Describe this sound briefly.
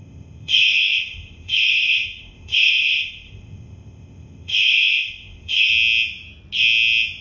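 A school fire alarm sounding the temporal-three evacuation signal.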